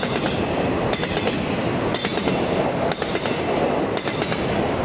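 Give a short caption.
Freight train rolling past.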